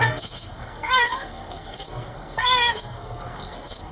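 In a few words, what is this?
cat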